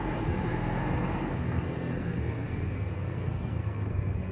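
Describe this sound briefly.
Suzuki sport motorcycle's engine running as it is ridden at low speed.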